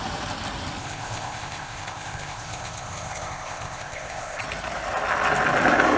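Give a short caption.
O gauge tinplate model train, a Bassett-Lowke LMS 2P locomotive hauling small wagons, running on garden railway track.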